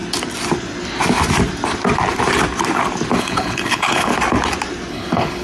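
Handling of a small cardboard box on a table: an irregular run of light taps, clicks and knocks as the box is closed and pushed aside, the sharpest about two and four seconds in.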